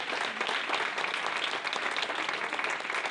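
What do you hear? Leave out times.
Audience applauding.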